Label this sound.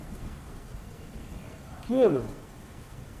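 noise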